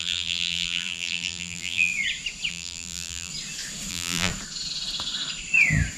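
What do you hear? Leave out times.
Dawn birdsong: scattered chirps, quick trills and a few downward-gliding whistles over a steady high-pitched insect drone.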